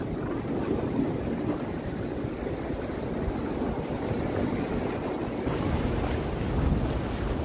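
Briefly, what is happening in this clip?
Ocean surf breaking and washing over shallows.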